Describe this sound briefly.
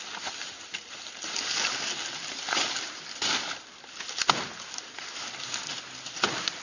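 Dry grass and dead leaves rustling and crackling as a person pushes through and crouches in dense undergrowth, with a few sharp snaps.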